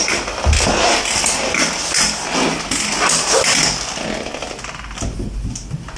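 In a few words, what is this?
door lock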